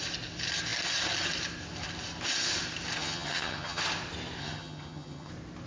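Brown wrapping paper rustling and tearing as a large gift is unwrapped. It comes in several short crackling rushes, the loudest about two seconds in, then dies away.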